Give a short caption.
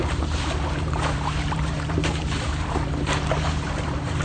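Pool water sloshing and splashing as boards are shoved through it to stir up waves, with short splashes coming again and again. A steady low hum runs underneath.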